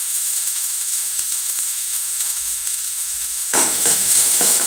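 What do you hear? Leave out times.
Chopped red onions sizzling in hot oil in a stainless steel kadai, a steady high hiss.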